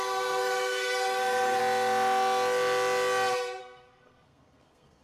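A GEU-40 diesel-electric locomotive's air horn giving one long blast, a steady chord of several tones, sounded as the train stands ready to depart. It cuts off sharply a little over halfway through.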